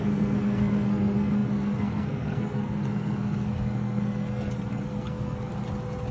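John Deere tractor's diesel engine running with a steady drone as the tractor drives past pulling a planter, growing slightly quieter as it moves on.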